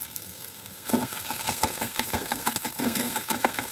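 Ripe pumpkin pulp sizzling as it fries in desi ghee in a kadhai. From about a second in, a spoon scrapes and clicks against the pan as it is stirred. The sizzle is the pumpkin's water frying off.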